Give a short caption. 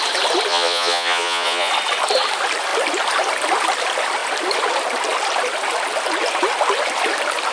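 Shallow woodland stream running steadily over stones and leaf litter, a continuous babble and trickle of water.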